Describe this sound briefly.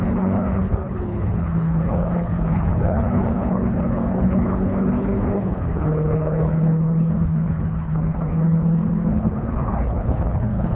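Race-prepared 1991 Honda Accord's four-cylinder engine running hard on track. The engine note climbs as it accelerates and drops back at each gear change or braking zone, several times over.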